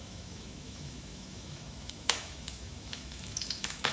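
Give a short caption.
Sausages frying in shallow oil in a non-stick pan as they are turned with a fork.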